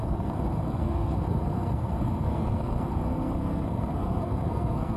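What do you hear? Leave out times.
Adventure motorcycle engine running steadily at cruising speed on a gravel road, mixed with wind rush on the microphone and tyre noise on the gravel.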